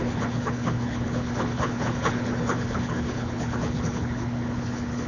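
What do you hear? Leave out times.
Short, irregular scratchy rubbing strokes of hand-polishing on the metal breech of a Crosman 760 air rifle, working down machining ridges and rust speckles. A steady low hum runs underneath.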